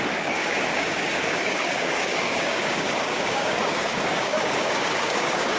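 Shallow rocky stream running: a steady sound of flowing water over stones.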